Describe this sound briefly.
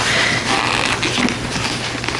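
Hands in thin plastic gloves mixing cornstarch and water in a plastic tub, giving an irregular crinkling and rustling with small crackles as the powder is worked into a paste.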